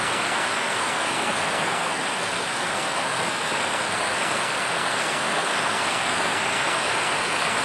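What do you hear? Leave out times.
Heavy rain falling on floodwater that covers a street: a steady, even hiss of drops splashing on the standing water.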